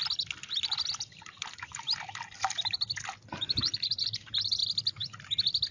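Lesser whistling duck ducklings peeping: short, high, rising notes in quick runs of three to six, repeated over and over.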